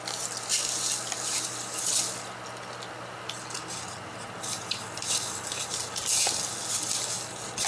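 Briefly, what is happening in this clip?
Deer feeding: faint, irregular crunching and rustling as they chew and nose through dry leaf litter, with scattered small clicks.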